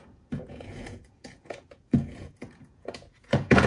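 Card stock being handled and pressed down on a craft cutting mat while layering a handmade card: a few separate soft taps and thunks with paper rustle, the loudest cluster near the end.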